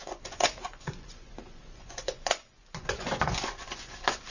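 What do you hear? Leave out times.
Cardboard and paper scraps rustling and knocking as they are handled and gathered off a work surface: a dense run of small clicks, scrapes and crinkles.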